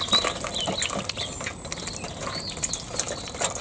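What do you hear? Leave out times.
Month-old Indian Runner ducklings splashing and dabbling in a shallow tray of water, with high peeping chirps now and then and scattered sharp taps.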